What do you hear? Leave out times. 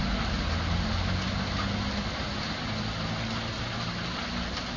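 Heavy hail falling, a dense steady hiss of pellets pattering on railings, roofs and ground, with scattered sharper ticks.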